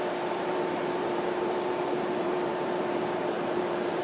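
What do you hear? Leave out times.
A 415 series electric train standing at a platform with its doors open: its onboard equipment hums steadily on two tones over a broad whir.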